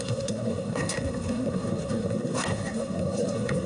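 Steady low hum of a running wood-pellet rocket stove boiler, with a few light clicks and taps scattered through.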